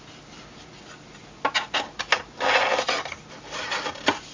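Metal front plate being fitted into a UPS's steel chassis over the batteries: a few light metallic clicks, a short scrape about halfway through, then more clicks and a knock near the end.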